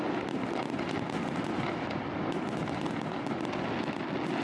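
Aerial fireworks display in a dense barrage: many shells bursting in quick succession, a continuous roll of bangs with sharp reports packed close together throughout.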